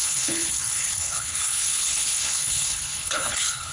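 Rice batter sizzling as it is ladled into the hot moulds of an earthen chitoi pitha pan, the hiss strongest at first and fading about halfway through. Two knocks near the end as the clay lid is picked up.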